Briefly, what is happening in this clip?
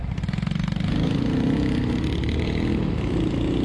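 200cc ATV's single-cylinder four-stroke engine running under load, heard from on board.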